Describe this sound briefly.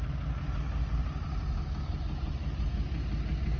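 Car engine idling with a deep, steady exhaust rumble.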